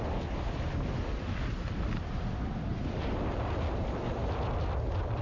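Heavy wind buffeting the microphone, mixed with water rushing and splashing along the hulls of a Nacra F18 catamaran sailing at speed. The sound is a steady, loud roar with frequent small splashes of spray through it.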